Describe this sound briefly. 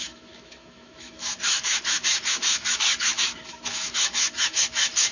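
Sandpaper rubbed by hand on an exhaust pipe, cleaning the pipe end so a new muffler can be fitted.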